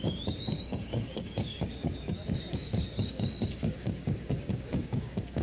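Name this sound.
horse hooves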